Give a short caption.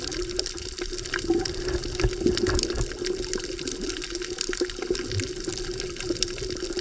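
Underwater sound picked up by a camera held below the surface while snorkeling over a reef: a continuous muffled rush of water with scattered low swooshes and bubbling, over a steady low hum.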